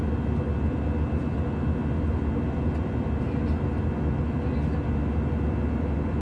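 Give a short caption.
Steady drone of an airliner's cabin in cruise: engine and airflow noise heard from inside, with a constant low rumble and a few steady hum tones over it.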